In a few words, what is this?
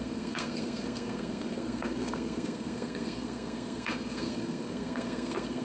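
knife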